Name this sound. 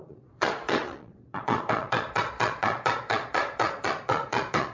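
mallet and chisel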